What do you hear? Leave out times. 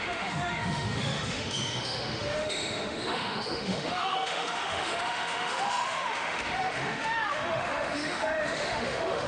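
Basketball game sounds in a large gym: a ball bouncing on the hardwood floor and players running, under the steady chatter of spectators' voices.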